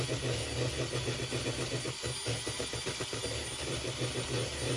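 Electric hand mixer running at high speed, its beaters whipping a cream filling of milk, whipped-cream powder and mascarpone in a plastic bowl: a steady motor hum with a fast rattle.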